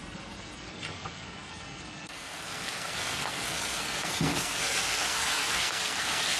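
Marinated beef with shallots and garlic stir-frying in hot oil in a pan: a steady sizzle that grows louder about two seconds in.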